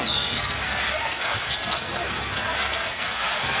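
Basketball game sound in an arena: a steady crowd murmur under the ball being dribbled on the hardwood, with a short high sneaker squeak about half a second in and scattered light clicks.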